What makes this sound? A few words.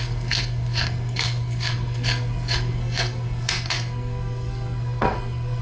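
pepper grinder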